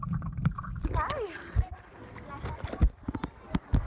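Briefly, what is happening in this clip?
Swimming-pool water heard through a phone in a waterproof case. It begins with muffled voices above the surface.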